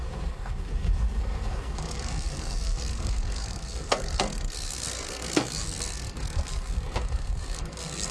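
Wind rumbling on the microphone over a boat on open water, with a fishing reel's drag ratcheting and buzzing as a hooked fish pulls line. A few sharp clicks stand out in the middle.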